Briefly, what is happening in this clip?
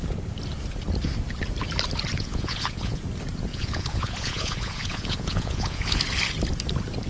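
Wind rumbling on the microphone over water lapping at the side of a kayak, with a few brief small splashes by the hull.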